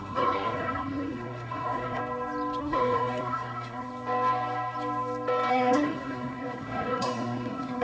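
Church bells ringing a slow tune, a new stroke about every second and a quarter, each note ringing on into the next.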